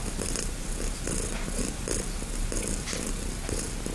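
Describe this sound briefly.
Domestic cat purring faintly and steadily.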